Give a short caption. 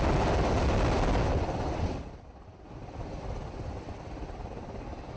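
Steady rushing, rumbling noise on an aircraft carrier's flight deck at sea, with strong low rumble.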